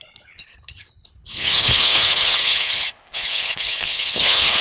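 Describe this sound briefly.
Potato pieces frying in hot oil in an iron wok (karahi).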